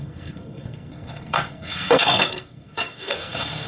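Silicone spatula scraping and knocking against a metal pan while stirring a thick tomato and grated onion mixture. It is quiet for about a second, then comes a series of short scrapes and knocks, the loudest about two seconds in, and a longer scraping rasp near the end.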